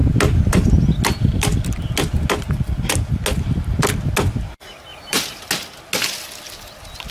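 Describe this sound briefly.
Large fixed-blade knife chopping into a green mesquite branch.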